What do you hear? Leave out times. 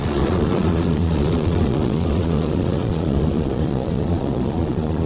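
Medium-sized sea waves breaking and washing over a large shoreline rock.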